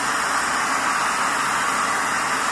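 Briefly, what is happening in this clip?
A steady, even hiss of background noise with no rhythm, clicks or stitching.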